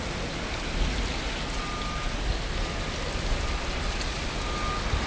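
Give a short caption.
Steady rain falling, an even hiss of drops on surfaces.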